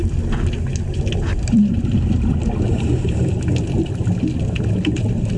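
Underwater sound picked up through a camera housing: a steady low rumble of moving water with many scattered sharp clicks and crackles, and a brief low tone about one and a half seconds in.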